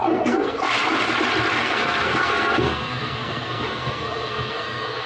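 Toilet flushing: a sudden rush of swirling water in the bowl, loudest for the first three seconds, then easing to a steadier, quieter run.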